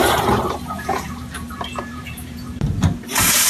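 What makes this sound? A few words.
pouring water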